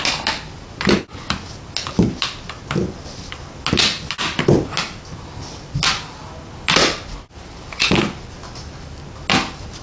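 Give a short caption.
Tegu magnetic hardwood blocks clacking as they snap together, a run of sharp wooden clicks, irregularly spaced, some single and some in quick pairs.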